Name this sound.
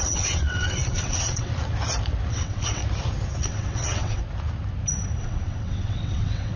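monkey feeding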